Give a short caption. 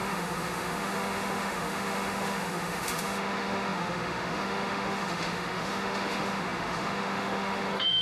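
Microwave oven running with a steady hum.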